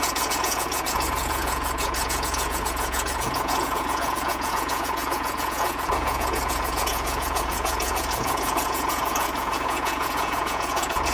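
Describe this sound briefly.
Small electric motor of a miniature auger running steadily under load as the spiral bit bores into dry mud, with a constant whine.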